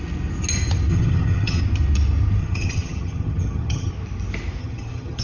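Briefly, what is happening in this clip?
Metal teaspoons clinking against glass as tea is stirred in small glass tea glasses: a string of short, ringing clinks at irregular spacing.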